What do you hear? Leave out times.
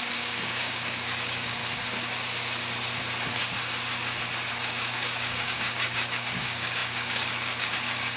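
Aluminium stovetop pressure cooker at pressure, hissing steadily as steam vents.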